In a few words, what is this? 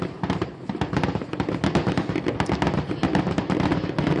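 fireworks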